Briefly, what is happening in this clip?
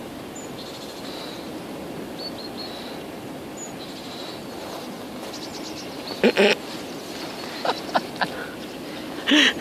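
A German Shepherd-type dog making a few short vocal sounds while playing on its back in the snow.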